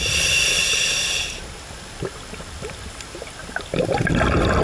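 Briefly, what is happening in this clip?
Scuba diver breathing through a regulator underwater.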